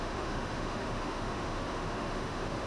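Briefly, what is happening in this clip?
Scania bus moving slowly along a road: a steady, even running noise with a faint constant hum.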